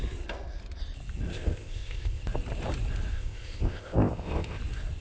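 Mountain bike riding fast down a dirt trail: wind buffets the microphone and the tyres rumble over the ground. Frequent clicks, knocks and rattles come from the bike as it runs over bumps.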